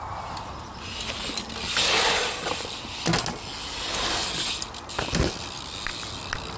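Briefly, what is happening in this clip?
BMX bike riding on concrete: tyres rolling past in swells.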